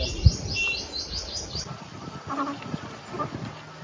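A bird singing a quick run of about nine high, descending chirps for the first two seconds, with a single sharp tap about half a second in.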